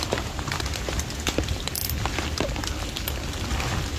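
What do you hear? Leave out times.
Rain poncho and canvas tarp rustling and crinkling as hands work the tarp's edge, with scattered light ticks over a low background rumble.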